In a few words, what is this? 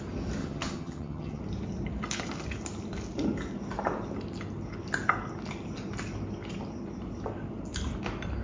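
chewing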